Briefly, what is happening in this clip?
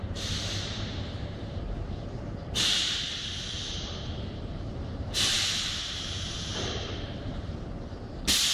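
Inline magnetron sputtering coating line running with a steady low hum, broken by five sudden hisses of air venting.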